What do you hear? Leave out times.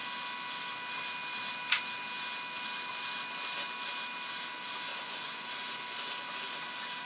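Hand-held gas torch flame hissing while heating a brass part for silver soldering.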